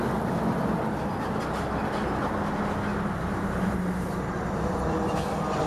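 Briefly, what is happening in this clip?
Heavy diesel semi-trailer trucks driving past close by: a steady low engine drone under loud tyre and road noise.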